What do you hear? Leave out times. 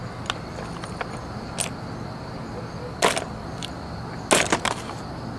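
A ceramic teacup being smashed.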